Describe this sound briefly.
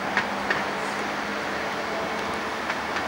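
Steady road-traffic noise heard from a road bridge, with a few short, sharp clicks scattered through it.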